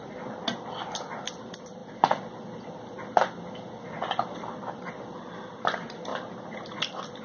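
Snow crab leg shells being cracked and the meat picked out by hand: a scatter of short, sharp cracks and clicks, irregularly spaced about a second or so apart.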